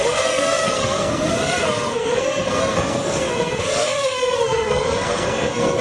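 FPV racing quadcopter's electric motors and propellers whining in flight, heard from a camera on board the quad. The pitch rises and falls over and over as the throttle changes through the turns.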